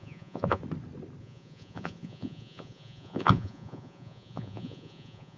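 A few scattered knocks and light rattles of gear being handled in a small fishing boat, about four in all, over a faint steady low hum.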